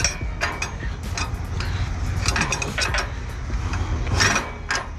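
Car hauler wheel-strap ratchet and tie-down strap being worked by hand: scattered metal clicks and clinks as the strap is fed through the slotted steel deck onto the toothed ratchet spool, over a steady low rumble.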